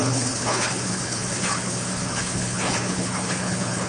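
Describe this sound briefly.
Steady mechanical hum and hiss, like a ventilation fan, with a few faint light knocks scattered through it.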